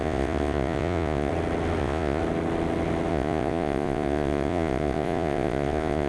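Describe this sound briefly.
Paramotor engine and propeller running steadily.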